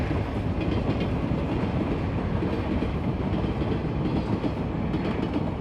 金崙村, Taimali Township - Birdsong
Birdsong, In embankment, The distant sound of embankment construction, Train traveling through
Zoom H2n MS +XY